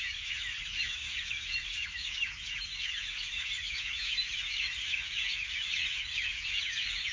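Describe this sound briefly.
Knife clicking against a clay bowl as green chillies are chopped, about nine sharp clicks.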